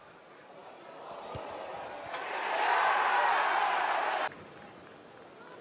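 Football stadium crowd noise that swells into a loud roar for about two seconds, then cuts off abruptly.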